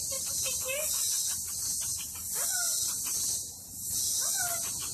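A loud chorus of insects, swelling and fading about every second and a half, with a few short gliding calls in between.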